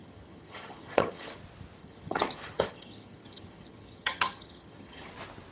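Several faint, separate clicks and small knocks spread over a few seconds, the sharpest about four seconds in, as the dock is switched on.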